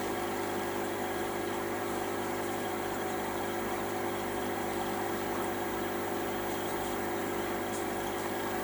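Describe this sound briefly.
Steady electric hum of aquarium pump equipment, a constant drone of several fixed tones over a light hiss.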